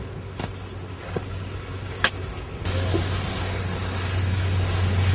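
Steady outdoor rumble and hiss on the microphone, with a few short clicks in the first half, then suddenly louder and hissier about halfway through.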